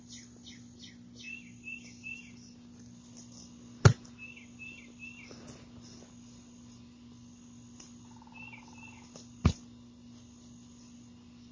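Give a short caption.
A bird calling in quick runs of short, falling chirps, three to seven at a time, over a steady high insect drone and a faint low hum.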